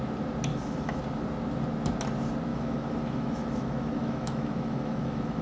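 Computer mouse button clicks: about half a dozen short, sharp clicks at irregular intervals, including a quick pair near the end, over a steady low hum.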